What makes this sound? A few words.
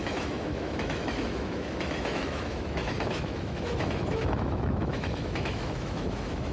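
freight train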